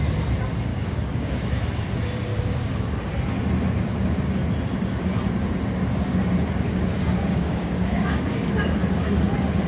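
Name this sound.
traffic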